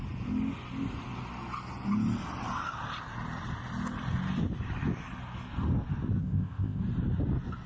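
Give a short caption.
A drift car sliding on tarmac: its engine revs up and down again and again.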